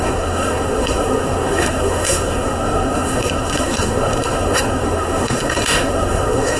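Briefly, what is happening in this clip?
Tarot cards being drawn from the deck and laid down on a cloth: a few scattered short, sharp card snaps and clicks.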